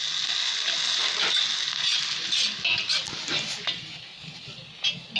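Chopped onion and carrot sizzling as they fry in oil in a kazan, with a metal skimmer scraping and clicking against the pot as they are stirred. The sizzle fades about four seconds in, leaving a few faint clicks.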